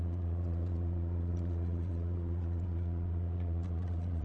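Excavator's diesel engine running steadily, a low hum that steps down in pitch and eases off near the end. A few small clicks of stones and dirt being raked by a gloved hand.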